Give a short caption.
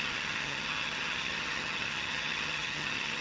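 Steady machine-like hiss and hum from something running in the background, even in level throughout.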